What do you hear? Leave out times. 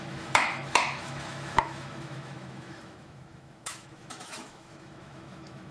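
Metal roof rattling in the wind.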